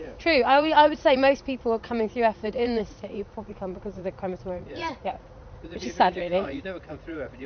Walk Three: Living in Efford